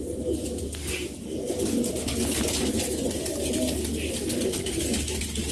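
Several domestic pigeons cooing at once, their low calls overlapping.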